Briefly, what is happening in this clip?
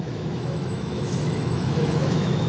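Rough, low growling and slurping rising steadily from a sidewalk vent grating.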